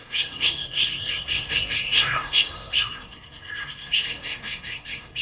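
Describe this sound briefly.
Parent yellow-vented bulbuls calling noisily in quick chattering bursts, with repeated wing flapping and sharp flicks, in clusters with short lulls between.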